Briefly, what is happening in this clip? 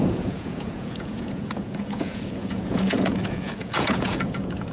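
Scattered knocks and handling noises on a fishing kayak over a steady rush of wind and water.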